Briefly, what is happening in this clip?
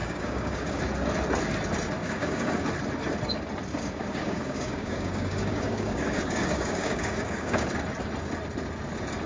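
Tractor engine running under load while a front-mounted V snow plow blade scrapes and grinds along an icy, snow-packed road surface. A steady grinding noise with a low engine drone that swells and fades several times.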